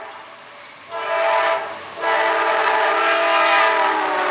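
CSX freight locomotive sounding its chime horn as it approaches and passes: a short blast about a second in, then a long held blast whose pitch drops slightly as the locomotive goes by, over the rumble of the train.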